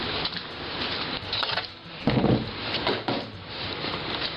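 Rustling and knocking of objects being handled and moved, with a louder low thump about two and a half seconds in.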